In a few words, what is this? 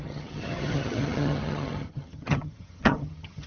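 car door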